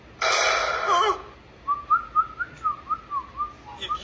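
Someone whistling a short, wavering run of notes, about three a second, through the second half. Just before it, about half a second in, comes a brief loud hissy burst with a wavering pitch in it.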